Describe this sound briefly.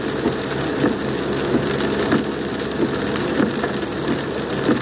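Rain drops hitting a car's roof and windshield, heard from inside the cabin as a dense, uneven patter over a low steady hum from the car.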